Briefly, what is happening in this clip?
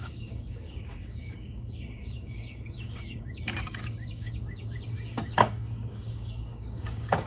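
Irregular metal clinks and knocks from steel pipe clamps and wrought-iron balusters being handled and fitted against a wooden frame.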